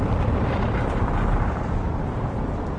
Berlin: Vermessungspunkt Friedel- / Pflügerstraße - Klangvermessung Kreuzkölln ::: 06.12.2011 ::: 15:56
Berlin, Germany, 6 December 2011, 15:56